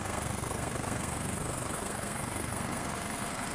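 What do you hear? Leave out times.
MH-65 Dolphin helicopter's twin turboshaft engines and rotor running steadily in cruise flight, heard from aboard.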